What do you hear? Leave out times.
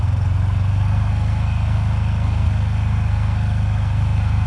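Honda CT125 Trail 125's 125cc air-cooled single-cylinder four-stroke engine idling steadily just after starting, run briefly to circulate freshly added oil before a dipstick check.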